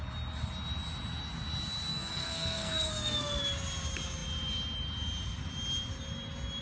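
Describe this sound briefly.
Freewing F-18 radio-control jet's electric ducted fans whining.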